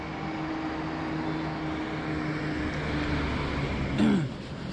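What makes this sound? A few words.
motor vehicle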